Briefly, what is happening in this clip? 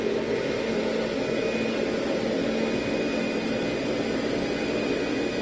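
Kirby upright vacuum running steadily with its carpet shampoo head fitted: an even, loud motor and fan noise.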